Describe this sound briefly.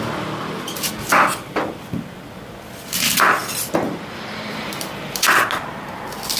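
Chef's knife slicing fresh radishes on a wooden cutting board: each cut ends in a sharp knock of the blade on the board.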